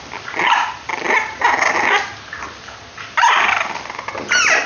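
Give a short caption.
Five-week-old French Bulldog puppy barking.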